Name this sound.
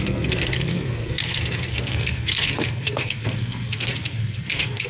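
engine, wiring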